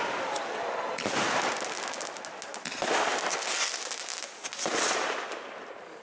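Aerial fireworks bursting in the sky: four sharp bangs about two seconds apart, each followed by the hiss and crackle of the burning stars.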